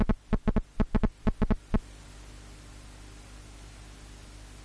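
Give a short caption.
Steady hiss with a low hum.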